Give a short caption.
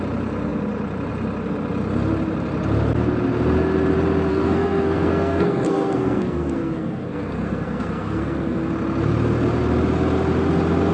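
Swaraj 855 FE tractor's three-cylinder diesel engine running steadily under load as it pulls a plough through the soil.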